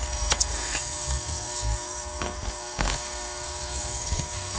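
A steady electric buzz: a dense whine of many held tones, broken by a few sharp clicks and low thumps.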